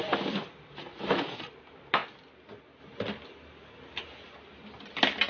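A toy helicopter's box being opened and its packaging handled: rustling with several sharp clicks and knocks, a cluster of them near the end.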